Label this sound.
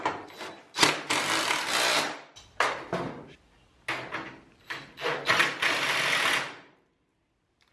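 impact driver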